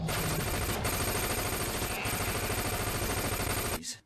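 Sustained rapid automatic gunfire. It cuts out suddenly about four seconds in and starts again just before the end.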